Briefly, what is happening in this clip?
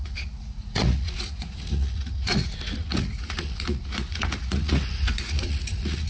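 Irregular metal clicks and light knocks as a hand tool works on the clutch hub of an automotive A/C compressor to take the clutch off.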